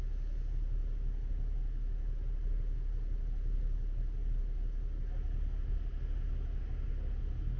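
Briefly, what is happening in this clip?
Road traffic: a steady low rumble.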